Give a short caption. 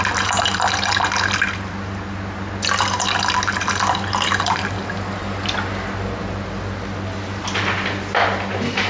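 A stream of urine splashing into a plastic bottle.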